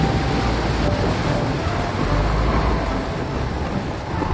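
A jeep driving: a steady rush of engine, tyre and wind noise, with the low rumble swelling about halfway through and again near the end.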